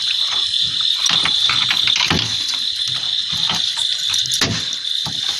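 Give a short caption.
Night chorus of frogs and insects with a steady high-pitched trill, over irregular splashing and the clicks and rustle of a wet cast net being handled.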